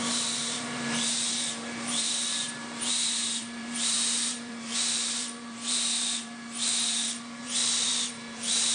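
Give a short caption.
Gardner Denver EBA99A 15 hp rotary screw air compressor starting and running.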